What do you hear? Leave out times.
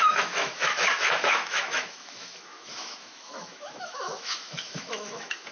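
A litter of Dogo Argentino puppies yelping and whining.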